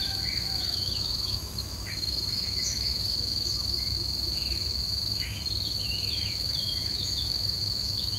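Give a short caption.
A steady high-pitched insect drone with a faint pulse, like crickets.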